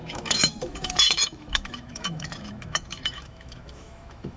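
Zip line harness hardware, steel carabiners and trolley, clinking and clicking against each other as it is handled and clipped. A quick cluster of sharp, ringing metal clinks comes in the first second and a half, then lighter scattered clicks.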